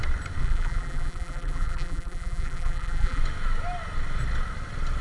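Small motorcycle riding over cobblestones, its engine and chassis making a steady, rough low rumble. The drive chain is worn and due for replacement; the rider says it is crackling all over.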